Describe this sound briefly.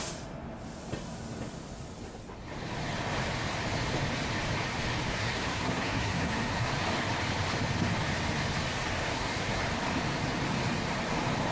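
Passenger train running, heard from an open coach door: a steady rumble of wheels on rail with rushing air.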